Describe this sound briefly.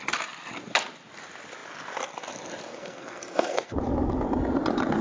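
Skateboard wheels rolling over concrete, with several sharp clacks of the board popping, hitting ledges and landing.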